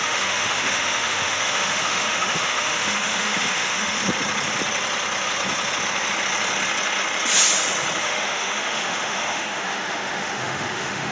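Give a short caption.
Kenworth cab-over truck and loaded trailer rolling slowly past, its diesel engine running steadily.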